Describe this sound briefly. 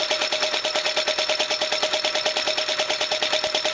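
Homemade Stirling engine running steadily under an alcohol burner's heat: its copper-pipe piston and linkage make a rapid, even clatter as the heavy iron flywheel turns, with a steady high tone under it.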